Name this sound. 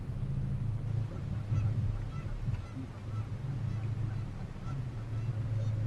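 goose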